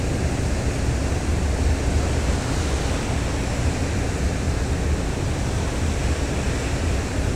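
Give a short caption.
A ferry under way at sea: a steady low engine rumble mixed with the rush of wind and water washing past the hull.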